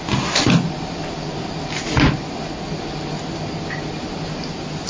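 A few faint clicks and knocks of kitchen scissors and a mackerel being handled on a plastic cutting board, the loudest a dull knock about two seconds in and a sharp click near the end, over a faint low hum.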